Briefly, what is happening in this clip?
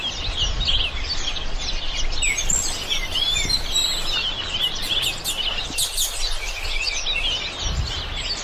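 Many small birds chirping at once, a dense and continuous mix of short high chirps.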